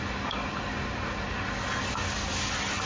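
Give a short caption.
Wooden spatula stirring thick, creamy butter chicken sauce in a metal pot, with soft wet swishing and a few light clicks of the spatula against the pan, over a steady low hum.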